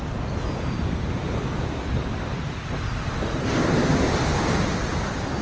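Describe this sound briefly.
Ocean surf breaking and washing around, with wind buffeting the microphone in a heavy low rumble.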